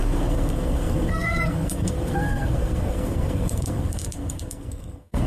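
An animal gives two short pitched calls about a second apart over steady low background noise. A few light clicks follow, then the sound drops out suddenly for a moment near the end.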